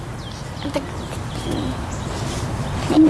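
Wild birds singing in the background: scattered faint, short high chirps. A few soft low sounds come between them, the loudest about three seconds in.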